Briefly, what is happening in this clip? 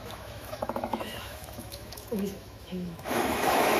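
Water splashing and sloshing in a plastic tub as hands grab at live eels.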